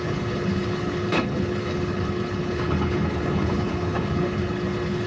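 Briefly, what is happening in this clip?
Three-phase electric block mill running steadily.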